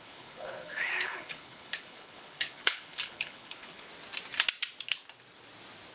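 A cat meows once about half a second in. Then come sharp metallic clicks, single ones and then a quick run of several near the end, from the ratcheting torque wrench on the camshaft timing-sprocket bolt being tightened.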